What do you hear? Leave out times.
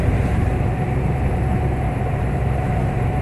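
Scania R440's DC13 13-litre inline-six diesel pulling hard under a full 53-tonne load up a long grade in 12th gear, heard from inside the cab as a steady low drone with road noise.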